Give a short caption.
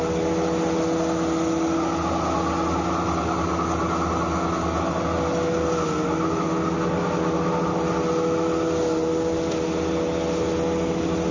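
A 198C three-phase electric hammer mill with cyclone and a 260C pellet mill running together, a loud steady machine drone with a held whine over a low hum, while alfalfa is fed in and ground and pressed into pellets.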